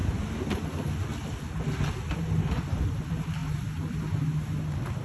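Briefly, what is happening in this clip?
Jet ski engines running at speed as the craft pass close by.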